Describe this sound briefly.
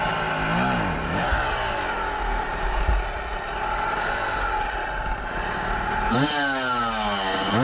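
Enduro dirt bike engine revving hard and unevenly under load on a steep hill climb, its pitch rising and falling with the throttle.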